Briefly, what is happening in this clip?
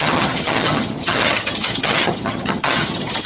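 Plastic computer keyboard being beaten on a wooden desk.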